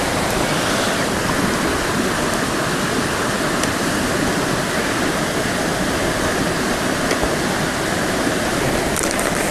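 Mountain stream rushing steadily. Toward the end, a foil-lined freeze-dried meal pouch crinkles and crackles as it is handled and folded shut.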